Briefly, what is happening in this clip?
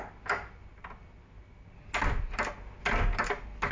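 Night latch door lock being worked by hand, clicking.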